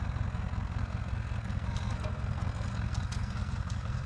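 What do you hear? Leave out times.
A vehicle engine idling steadily during a winch recovery, with a few light clicks over it.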